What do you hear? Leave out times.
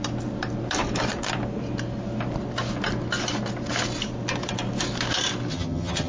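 Dollar bills being pulled and handled at a vending machine's bill acceptor: irregular clicks, knocks and paper rustling over a steady low hum.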